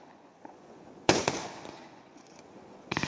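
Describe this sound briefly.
Aerial firework shells launching and bursting in quick succession.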